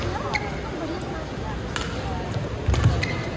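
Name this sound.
badminton racket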